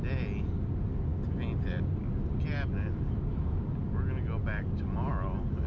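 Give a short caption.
Steady road and engine rumble inside a moving pickup truck's cab, with a man's voice talking over it.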